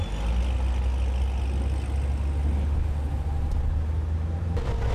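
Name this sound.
train horn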